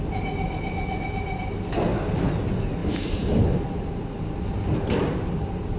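Singapore MRT train standing at a station platform with its sliding doors working. A steady tone sounds for about a second and a half, then air hisses briefly about two and a half seconds in, and a knock comes about four and a half seconds in.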